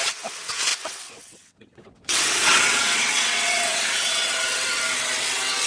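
Angle grinder with a thin cut-off disc cutting through a sheet-metal rear fender patch panel. After a short cut at the start, the grinder stops and winds down for about two seconds. It then cuts steadily for about four seconds, breaks off briefly, and starts cutting again just before the end.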